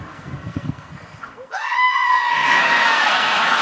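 A black-faced sheep gives one long, loud bleat, starting about halfway through, held fairly level and sagging in pitch as it ends. Studio audience laughter rises under and after it.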